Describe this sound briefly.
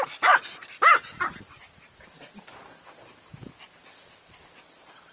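Pomeranian barking.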